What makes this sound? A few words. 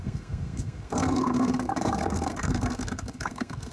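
salmon eggs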